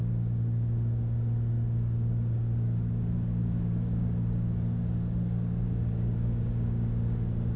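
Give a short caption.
The twin piston engines of a Cessna 310 droning steadily in the cockpit on final approach, gear down.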